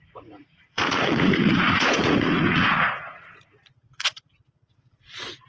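Shotgun fired twice at flying pigeons, two loud reports about a second apart with the sound hanging on for a couple of seconds after them, then a shorter, sharper crack about three and a half seconds in.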